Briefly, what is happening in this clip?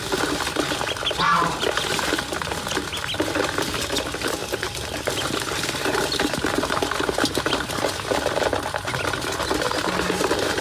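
A crowd of ducklings peeping, over a constant scuffling and scrabbling of their feet and wings against a metal basin.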